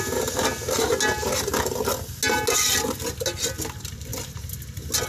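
Metal ladle stirring frying masala in an aluminium pot, clinking and scraping against the pot several times, over the faint sizzle of the cooking masala.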